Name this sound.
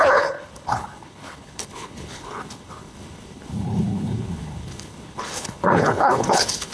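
dog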